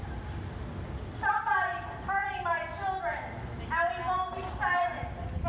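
A voice speaking in short, high-pitched phrases at some distance, too far off to make out, over a low steady rumble of outdoor background noise.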